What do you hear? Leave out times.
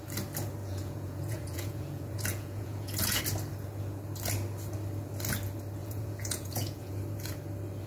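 A myna bathing in a steel basin of water, dipping and fluttering so that short splashes come in quick bursts all through, a few of them louder. A steady low hum runs underneath.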